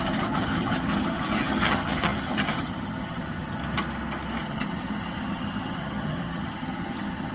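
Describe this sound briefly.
Komatsu PC78US mini excavator's diesel engine running steadily as it digs a trench.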